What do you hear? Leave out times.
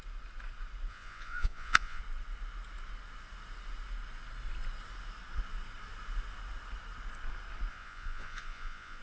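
Wind buffeting a GoPro camera on a moving bicycle, a steady low rumble with a hiss over it, broken by a few sharp clicks.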